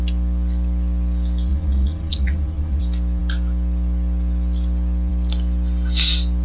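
Steady low electrical mains hum from the recording setup, with a few faint computer mouse and keyboard clicks and a brief soft hiss about six seconds in.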